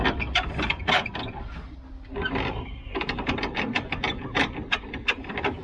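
Caravan jockey wheel being wound up by its hand crank on the drawbar, a rapid run of mechanical clicks and rattles that grows denser about halfway through.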